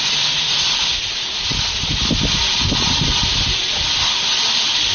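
Cicada buzzing in a steady, unbroken high hiss, with some low rumbling about two to three seconds in.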